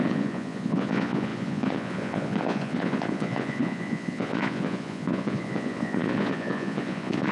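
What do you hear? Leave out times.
Many fireworks going off.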